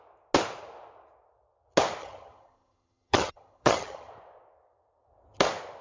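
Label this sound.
pistol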